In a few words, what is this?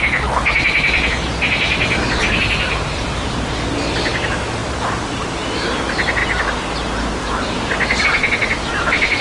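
animal calls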